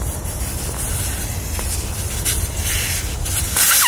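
Compressed air hissing out of a tire's valve stem as the valve core is unscrewed with a four-way valve tool to deflate the tire. The hiss starts suddenly near the end and is loud.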